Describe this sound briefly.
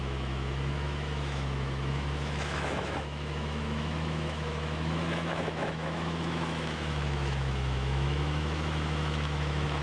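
Range Rover Velar engine working at low speed as the SUV crawls over gravel ruts, the revs swelling and dipping several times before settling to a steady pull. Gravel crackles under the tyres a couple of times, and the sound grows louder as the vehicle comes closer.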